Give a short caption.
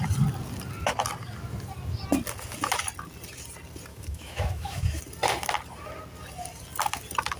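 Dry mud balls crushed and crumbled by hand in a plastic tub of loose mud powder.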